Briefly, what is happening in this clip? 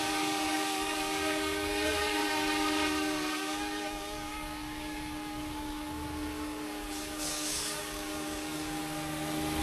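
Electric motor and gears of a radio-controlled AH-64 Apache scale helicopter running with a steady whine whose pitch wavers slightly.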